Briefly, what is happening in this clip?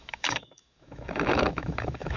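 Handling noise from a camera mounted on a paintball marker as the player moves: irregular rattling and knocking of the marker and gear, with footfalls.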